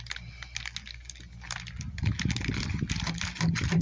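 Close handling noise of scissors cutting into a dead bird on a plastic bin bag: rapid small clicks and plastic crinkling, sparse at first and louder and denser from about halfway in, over a low rumble.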